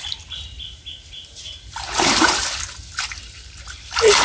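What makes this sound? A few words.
water splash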